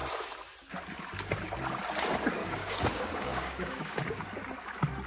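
Pool water splashing and lapping, with irregular small splashes, as animals swim in it.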